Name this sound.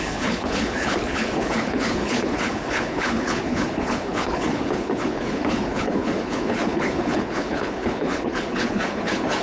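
steam locomotive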